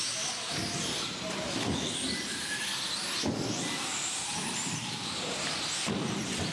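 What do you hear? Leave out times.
Several 1:18-scale electric RC cars racing on an indoor track. The high-pitched whine of their motors rises and falls over a steady noise of wheels on the track, echoing in the hall.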